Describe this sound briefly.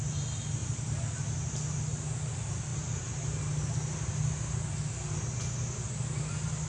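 Steady outdoor background noise: a low rumble with a steady high-pitched hiss over it and a few faint clicks.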